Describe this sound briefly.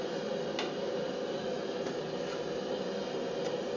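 Knife-making forge running steadily while blades heat in it for annealing: a loud, even rushing noise of flame and air that does not change.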